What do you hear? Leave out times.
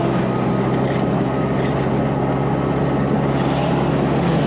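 Engine of a 1999 Chevrolet Tracker-based buggy running hard at speed on a bumpy dirt trail, its note stepping up and down several times with throttle and gear changes.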